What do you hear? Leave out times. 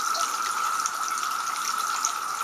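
Two-tier garden fountain, water splashing steadily from the upper bowl into the lower basin.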